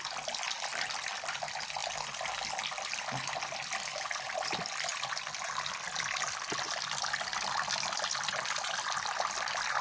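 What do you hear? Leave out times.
Small homemade tabletop waterfall running.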